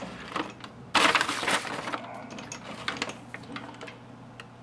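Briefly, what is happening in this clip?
Metal clicks and clanks from the lathe's tool post and carriage being moved and set up.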